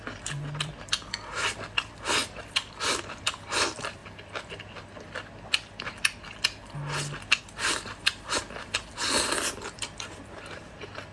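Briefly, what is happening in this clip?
Close-up eating sounds: a person chewing and biting rice and stir-fried vegetables, with many short clicks and smacks and chopsticks tapping a ceramic bowl.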